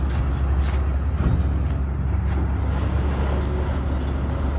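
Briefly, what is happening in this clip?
Motor vehicle noise.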